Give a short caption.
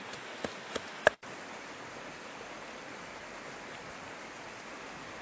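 Pestle pounding red chilies and herbs in a mortar.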